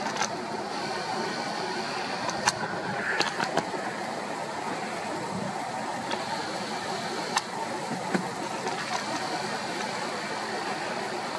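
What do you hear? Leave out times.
Steady outdoor background noise, with a few short sharp clicks scattered through it.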